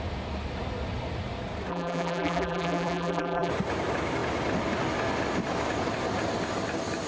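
Diesel locomotive engine running: a steady loud rumble that grows louder about two seconds in.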